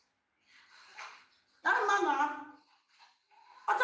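A woman's voice: a faint breathy sigh, then a loud drawn-out vocal cry that falls in pitch over less than a second.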